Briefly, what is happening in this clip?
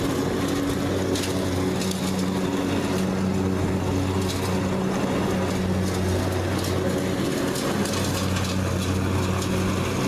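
Riding lawn mower engine running steadily under load while mowing grass, a continuous low engine hum that swells and eases a little as the mower passes and turns.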